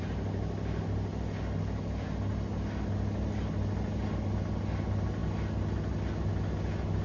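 Front-loading washing machines, a Miele W1 and an AEG, running a wash cycle: a steady low motor hum with a fast, even low pulse as the drums turn.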